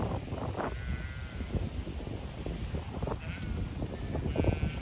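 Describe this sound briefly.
Zwartbles sheep bleating over and over, short wavering calls from several animals.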